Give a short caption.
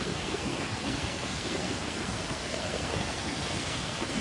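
A fast mountain stream in heavy flow, white water rushing and crashing over boulders in a steady, unbroken noise.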